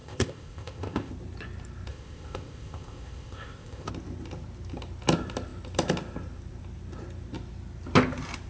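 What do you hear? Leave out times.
Scattered small clicks and light knocks, about a dozen spread unevenly, as a radio's circuit board is handled and its selector switch is worked into the radio position. A steady low hum runs underneath.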